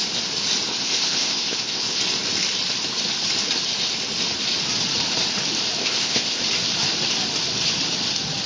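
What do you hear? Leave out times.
Heavy rain mixed with hailstones pelting a wet ground surface: a dense, steady hiss of impacts.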